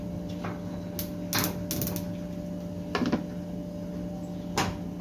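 A stove being switched on under a frying pan: a few sharp clicks, three in quick succession and then two single ones, over a steady low hum.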